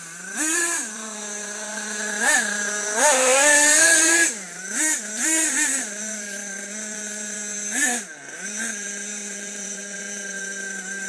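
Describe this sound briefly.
Nitro RC buggy's small glow-fuel engine running and being revved over and over, its pitch swooping up and down in short bursts between steadier stretches.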